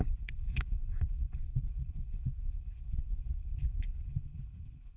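Muffled, dense low rumble of water sloshing against a half-submerged action camera as a dog swims past, with irregular soft knocks. It fades out near the end.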